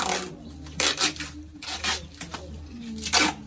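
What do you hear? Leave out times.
Packing tape being pulled off its roll and pressed around a cardboard carton: about five short rasping pulls.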